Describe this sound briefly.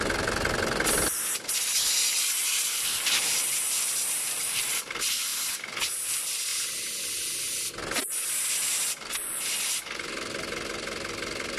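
Isuzu pickup's engine idling steadily under the hood, turning the cooling fan on its newly fitted fan clutch during a test run for overheating.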